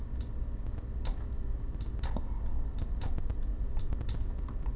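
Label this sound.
computer mouse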